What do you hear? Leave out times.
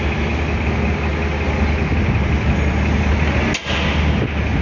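Steady low machine drone, continuous and loud, with scattered clicks and rattles over it.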